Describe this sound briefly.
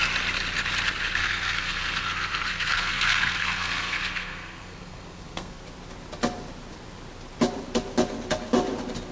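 Zildjian cymbals and gong struck and left to ring in long shimmering washes.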